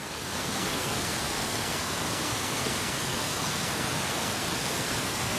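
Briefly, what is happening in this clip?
A waterfall and cascading creek rushing steadily.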